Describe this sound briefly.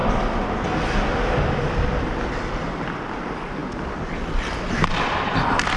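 Ice hockey skates scraping and gliding on rink ice.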